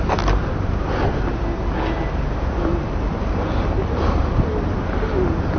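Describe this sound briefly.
A car approaching along the street.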